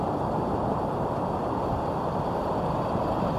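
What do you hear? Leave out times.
Steady wind on the microphone and beach surf, with a four-wheel-drive SUV driving slowly across the sand toward the microphone.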